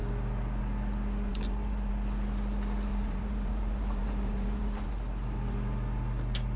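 Fishing boat's engine running at a steady, loud hum, with a couple of brief light knocks about one and a half and six and a half seconds in.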